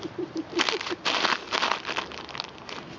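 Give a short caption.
A dog tearing and chewing at a striped paper bag.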